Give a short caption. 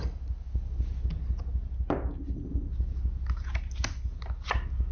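Poker chips and cards handled on a felt card table.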